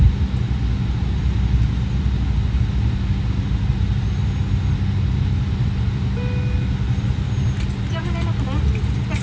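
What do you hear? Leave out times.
Steady low mechanical rumble of airport ground machinery, heard from the jet bridge.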